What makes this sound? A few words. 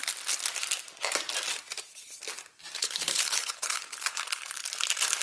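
plastic bag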